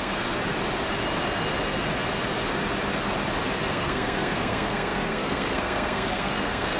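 Steady, even noise of an underground rapid-transit station as a MARTA train approaches through the tunnel, with a faint steady hum underneath.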